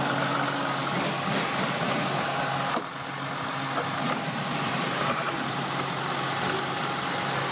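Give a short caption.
Ford Duratec 2.5-litre 24-valve DOHC V6 (code SEA) from a Ford Mondeo Mk2, idling steadily.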